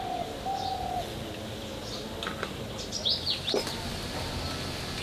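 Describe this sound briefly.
Birds chirping in the background.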